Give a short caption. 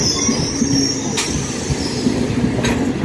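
Indian Railways passenger train coaches passing close at speed: a heavy, uneven rumble of wheels over the rails.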